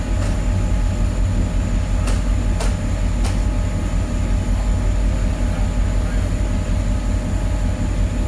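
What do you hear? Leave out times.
Heavy truck engine running steadily with a low rumble, plausibly the tow truck powering the winch as it pulls the car out.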